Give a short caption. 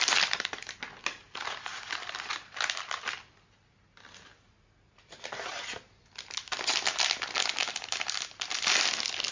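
Blind-bag packaging being crinkled and handled while it is opened, in dense bursts of crackling broken by a few short pauses.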